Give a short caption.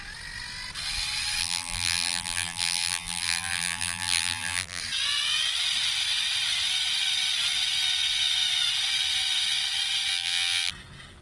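LEGO Mindstorms NXT servo motors and their gear train running, a high mechanical whine whose pitch wavers and dips as the crane works.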